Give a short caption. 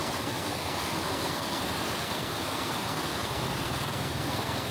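Steady rushing of fast-flowing water.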